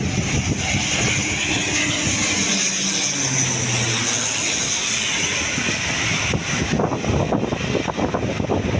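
Twin-engine turboprop airliner passing low overhead on landing approach, gear down: loud propeller drone and turbine whine that swell as it comes over, with the pitch dropping as it passes. A rougher, crackling rumble follows as it moves away.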